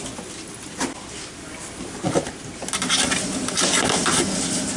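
Water from a front-loading washer's drain-pump opening dripping and pattering into a drip pan, after the pump was pulled with the machine still holding water. Scattered taps come more thickly from about halfway through.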